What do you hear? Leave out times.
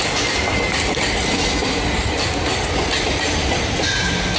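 Low, steady rumble of a train moving away, with a few faint clicks.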